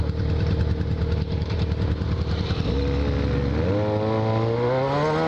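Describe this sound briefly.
Yamaha XJ6's inline-four engine idling steadily through a de-baffled exhaust.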